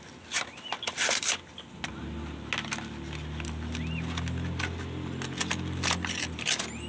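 Sharp clicks and crinkling of paper being handled about half a second in, then a low engine hum starts about one and a half seconds in and slowly grows louder.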